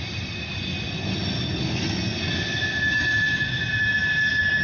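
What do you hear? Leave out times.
Freight cars of a mixed manifest train rolling past, a steady rumble of steel wheels on rail.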